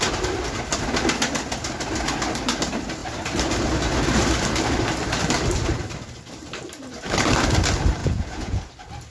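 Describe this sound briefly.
Domestic pigeons cooing in a loft.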